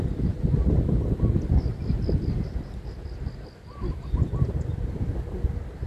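Wind buffeting the microphone in uneven gusts, with a small bird giving a quick run of about a dozen high, slightly falling notes in the middle, about four a second.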